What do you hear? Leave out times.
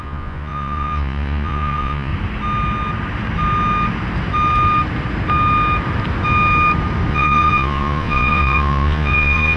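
Warning beeper of a driverless 2000 Chevrolet Blazer running in autonomous mode, sounding an evenly repeating high beep over a low rumble.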